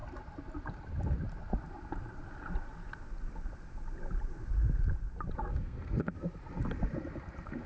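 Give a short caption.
Wind buffeting the microphone over water noise, with scattered knocks and bumps.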